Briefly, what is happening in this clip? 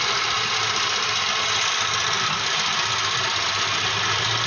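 JCB backhoe loader's diesel engine running steadily under work while the front loader bucket pushes loose laterite stone blocks.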